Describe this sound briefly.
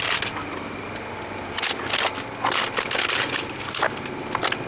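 Metallized anti-static component bags crinkling as they are handled, in repeated bursts of crackling separated by short quiet gaps, with a few single sharp clicks between them.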